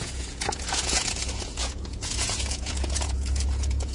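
Paper fast-food packaging (fries carton and wrapper paper) rustling and crinkling in irregular handling noises, over a steady low hum.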